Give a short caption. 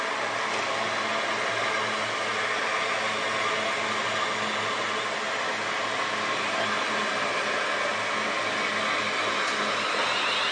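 A London Northwestern Railway Class 350 Desiro electric multiple unit running past at speed, with a steady loud rush of wheels on rail and air.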